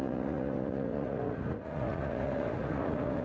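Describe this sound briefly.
Motorcycle engine pulling under acceleration.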